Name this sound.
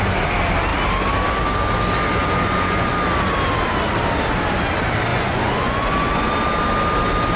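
traffic siren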